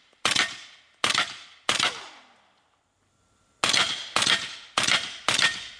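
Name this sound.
rifle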